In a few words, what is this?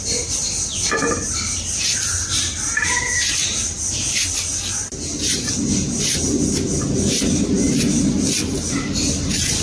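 knife cutting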